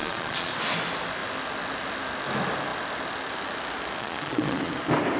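Steady mechanical running noise, with a few dull knocks, the loudest about four and a half seconds in.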